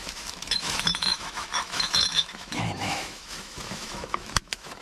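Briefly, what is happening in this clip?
Plastic rubbish bags rustling and crinkling as rubbish is pulled about by hand, with aluminium cans and glass bottles clinking against each other.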